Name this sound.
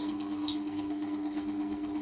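chick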